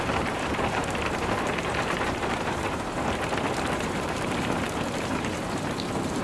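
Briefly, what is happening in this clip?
Rainstorm: rain falling steadily in an even, unbroken hiss.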